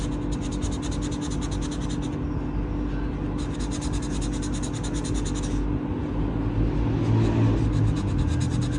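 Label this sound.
marker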